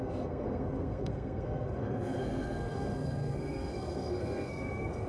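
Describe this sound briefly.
DSB class MY diesel-electric locomotive's GM two-stroke V16 engine running steadily as the train rolls along, heard from the cab.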